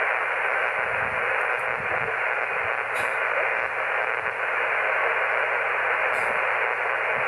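HF amateur radio transceiver receiving on 7.085 MHz lower sideband with no station transmitting: a steady hiss of band noise, narrowed to a thin, telephone-like range by the receiver's filter, with a few faint clicks.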